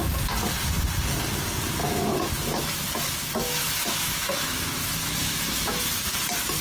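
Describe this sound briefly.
Shrimp and garlic frying in a nonstick wok: a steady sizzle, with a wooden spatula scraping and knocking against the pan in irregular clicks as it stirs.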